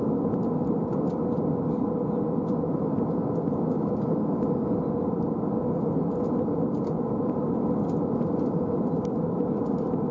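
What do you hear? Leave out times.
Steady in-flight cabin drone of an Airbus A320-232 with IAE V2500 engines, heard from a window seat: engine and airflow noise with a faint steady hum in it.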